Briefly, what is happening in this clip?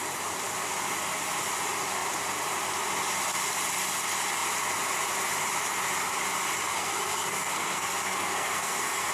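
Diesel engines of a rotary snow blower and a dump truck running steadily while the blower casts snow through its raised chute into the truck bed.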